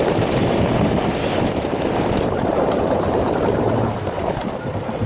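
Vehicle driving along a dirt track, with engine and tyre noise under wind rushing over the bonnet-mounted microphone. The noise is dense and steady, easing a little near the end.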